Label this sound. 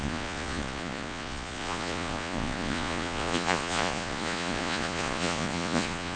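sea waves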